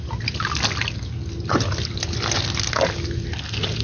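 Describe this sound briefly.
Water dripping and splashing in small, irregular drops and pats as a wet fishing net is handled in shallow water, with scattered sharp clicks.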